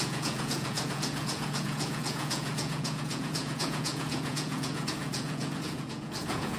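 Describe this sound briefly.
A vehicle running, heard from inside.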